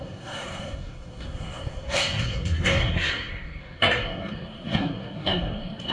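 Corrugated steel pan-decking sheets clanking and banging as they are handled and laid onto the floor joists: a series of metallic knocks with a ringing tone, the loudest near the end.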